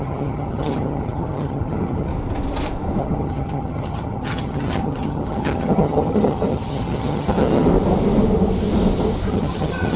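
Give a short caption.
Keikyu commuter train running at speed, heard from inside the car: a steady low rumble from the wheels and running gear with scattered rail clicks.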